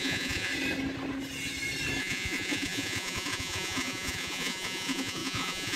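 A steady mechanical hum: one held tone over a constant hiss, unchanging throughout.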